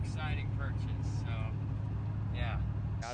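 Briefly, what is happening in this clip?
Steady low drone of a pickup truck's engine and road noise heard from inside the cab while driving.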